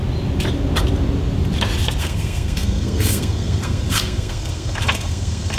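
A sheet of paper being handled and folded by hand: scattered crisp rustles and creases over a steady low hum.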